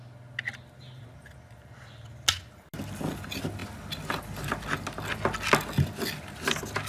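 Small metallic clicks, taps and rattles of wire terminals and parts being handled against an aluminium motor housing, a few at first, then thick and irregular from about two and a half seconds in, over a steady low hum.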